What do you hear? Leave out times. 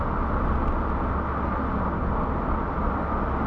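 Car cruising on a highway: a steady rumble of tyres on the road and engine noise, with no change in pace.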